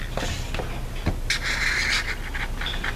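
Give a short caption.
Felt-tip marker drawn across a paper plate, a dry scratchy rubbing in about four long strokes, with a few small clicks between them.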